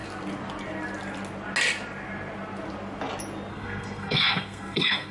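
Metal slotted ladle clanking against metal cooking pots three times, once about two seconds in and twice near the end, each clank ringing briefly. The ladle is scooping part-cooked rice out of its boiling water into a steel bowl.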